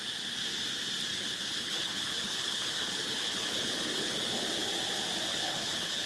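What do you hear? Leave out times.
Steady high-pitched insect chorus droning without a break, over a faint even hiss.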